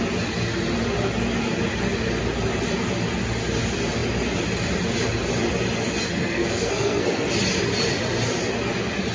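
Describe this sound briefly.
Coal hopper wagons rolling past on the adjacent track: the steady, continuous running noise of steel wheels on rail.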